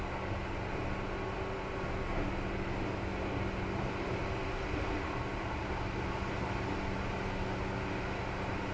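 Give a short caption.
Interior running sound of a Seibu 2000 series electric multiple unit: a steady rumble from the wheels and running gear with a constant low hum, the train moving at an even pace.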